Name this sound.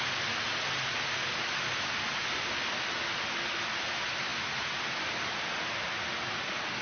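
noise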